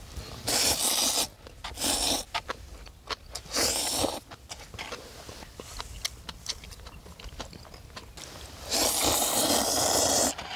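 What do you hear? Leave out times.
A person eating instant cup noodles with chopsticks: a series of loud noodle slurps, about seven.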